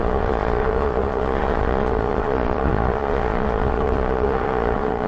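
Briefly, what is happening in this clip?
Electric bike's motor whining at a steady pitch under power while riding at speed, over a steady rush of wind and tyre noise.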